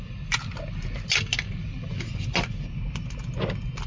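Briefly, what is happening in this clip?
A few sharp clinks and taps against a metal mixing bowl.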